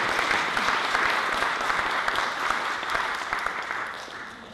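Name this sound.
audience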